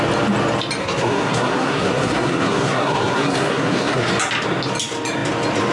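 Utensils clinking against bowls and the hot pot during a meal: scattered light clicks and clinks over a steady background noise.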